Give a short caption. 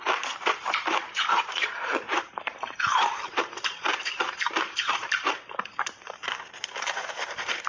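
Large chunks of dyed ice coated in matcha and milk powder being bitten and chewed close to a clip-on microphone: a fast, irregular run of loud crunches and cracks as the ice breaks between the teeth.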